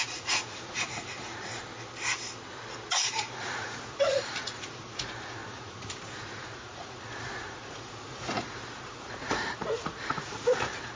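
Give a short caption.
Wooden crib rattling and knocking as a toddler climbs up its side rail.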